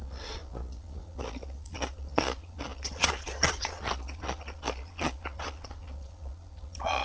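Close-up chewing of a crisp cube of pickled radish (chicken-mu): a quick run of sharp crunches through the middle, easing off toward the end.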